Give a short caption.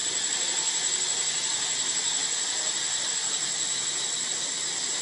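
Insect chorus, cicada-like, making a steady high-pitched drone with one shrill, unchanging tone on top.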